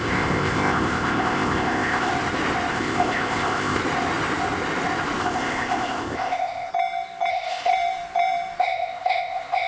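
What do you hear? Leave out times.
Tobu Railway electric train approaching and passing.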